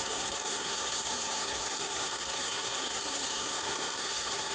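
Benchtop drill press running steadily, its twist bit drilling into quarter-inch steel bar stock clamped in a drill-press vise.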